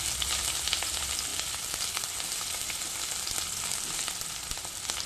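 Sliced onions sizzling in hot coconut oil in a steel kadai: a steady frying hiss with scattered small crackles.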